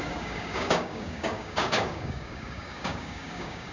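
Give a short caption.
Siemens Vectron electric locomotive passing at speed with a faint steady whine.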